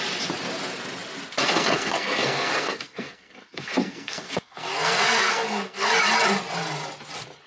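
A heavy counterweight slid by hand up and down its two polished steel linear rods several times, a rolling, rasping slide that rises and falls in pitch with each stroke as it rides smoothly. Before that, wood scrapes on the workbench as the plywood scanner frame is shifted.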